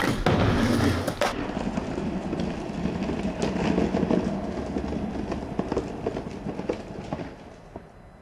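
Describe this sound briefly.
Skateboard on concrete.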